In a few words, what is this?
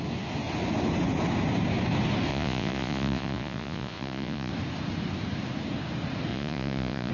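ocean waves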